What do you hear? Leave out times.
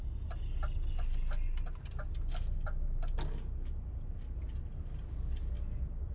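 DAF truck's diesel engine running at low speed in the cab while the truck creeps and turns.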